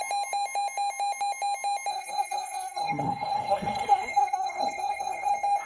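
Midland NOAA weather radio sounding its alert for a flash flood warning: a loud, rapid pulsing beep, about six or seven beeps a second. About halfway through, a falling sweep and a low rumble sound briefly over the beeping.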